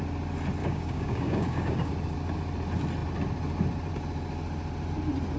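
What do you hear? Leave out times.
Rear-loading garbage truck's diesel engine running steadily while carts and leaf bags are tipped into the hopper, with a few metallic clanks.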